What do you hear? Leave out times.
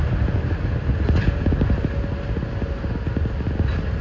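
Cabin sound of a moving 2006 New Flyer electric trolleybus: a steady hum of motor and ventilation fan over road noise.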